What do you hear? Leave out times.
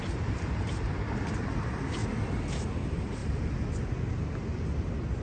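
Downtown street traffic: a steady rumble of cars.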